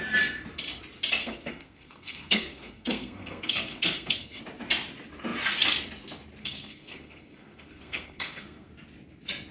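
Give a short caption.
Metal pop-up display frame being unfolded and stood up: its tubes and hinges rattle, click and clank, with plastic wrapping crinkling.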